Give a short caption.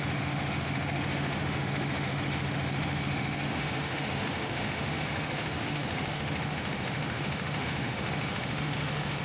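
Vertical band saw mill running steadily with a constant low hum, its blade sawing lengthwise through a log.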